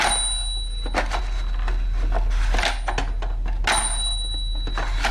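Small bell of a toy cash register dinging twice, each ding starting with a sharp click as the mechanism trips and ringing for about a second, the two about three and a half seconds apart. Lighter plastic clicks and handling sounds fall in between.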